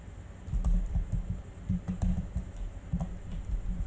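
Computer keyboard keys being typed: several separate key clicks with short pauses between them.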